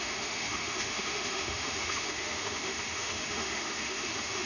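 Kitchen faucet running a thin, steady stream of water into a stainless steel pot already full of water and chicken wings.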